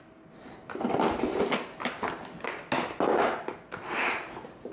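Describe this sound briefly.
Clattering and rustling of small hard items handled in and out of a fabric tool tote: plastic boxes, a small aluminium case and batteries in blister packs knocking and crinkling, in irregular bursts with short pauses between.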